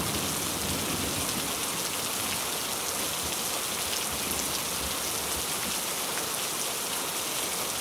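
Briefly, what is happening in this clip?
Steady hiss of rain.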